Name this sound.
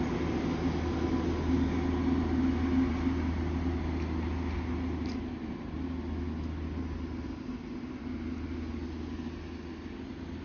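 train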